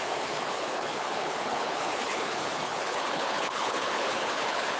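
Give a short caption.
Steady rush of a shallow river running over rocks.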